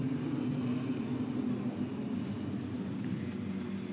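Steady low rumble of room noise picked up by the microphone, with no voice.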